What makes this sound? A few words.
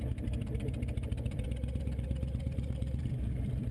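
motorcycle engine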